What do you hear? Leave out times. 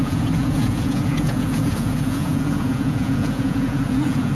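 A van driving along a winding paved mountain road, heard from inside the cabin: a steady drone of engine and tyre noise.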